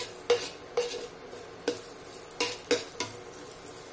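A steel spoon scraping and tapping against a non-stick frying pan at irregular intervals while stirring cumin seeds and chopped garlic in hot ghee, with a light sizzle of the tempering beneath.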